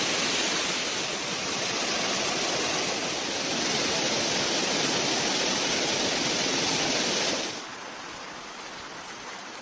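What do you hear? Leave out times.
Steady rushing of a small stream cascade, an even hiss of running water.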